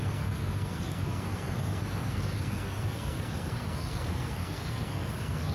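Outdoor park ambience: a steady low rumble with a few faint bird chirps.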